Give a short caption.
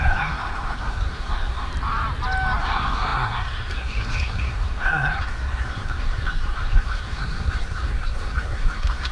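A large flock of geese calling, with many overlapping honks near and far and no pause. Some louder single honks stand out above a dense background of distant calls.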